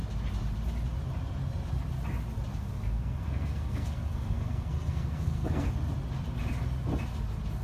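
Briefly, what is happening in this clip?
VDL DB300 double-decker bus driving in traffic, heard from inside: a steady low engine drone that rises and falls with the driving, with scattered short clicks and rattles from the body.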